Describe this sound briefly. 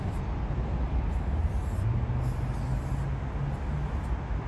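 Road traffic rumbling steadily.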